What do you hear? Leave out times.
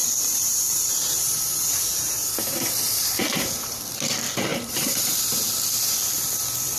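Beef back ribs sizzling on the grate over hot charcoal: a steady hiss, with scattered sharp clicks and knocks through it.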